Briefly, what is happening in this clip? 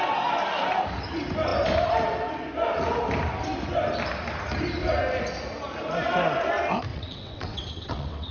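Live basketball game sound in a gymnasium: the ball bouncing on the hardwood court amid players' and spectators' voices, echoing in the hall.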